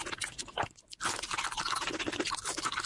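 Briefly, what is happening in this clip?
Close-miked eating of a burger and crispy fried chicken nuggets: continuous wet chewing and crunching, broken by several brief silent gaps.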